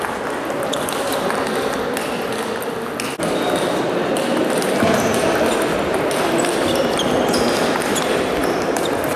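Table tennis balls clicking off bats and tables, with hits from several tables at once in a large sports hall, over a steady background murmur of voices.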